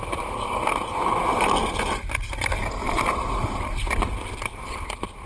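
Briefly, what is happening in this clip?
Steady rumble of wind buffeting a GoPro action camera's microphone, with scattered knocks from handling or movement.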